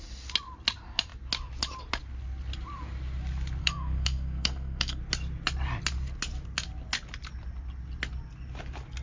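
A rapid, uneven series of sharp clicks, about two or three a second, over a low steady rumble.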